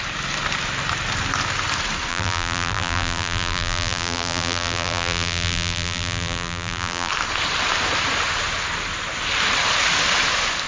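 Sea waves washing in twice, each a swell of rushing noise, over gusty wind buffeting the microphone with a low rumble that drops away about two-thirds of the way through.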